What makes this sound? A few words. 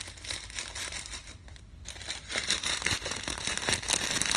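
plastic packet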